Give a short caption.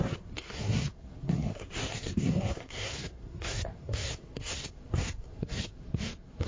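Nail file scraping across fingernails in quick, repeated short strokes.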